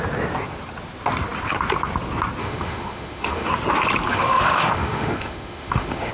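Irregular knocks, clatter and scraping from lengths of pipe being handled and moved about, with a busier stretch of scraping and rustling in the middle.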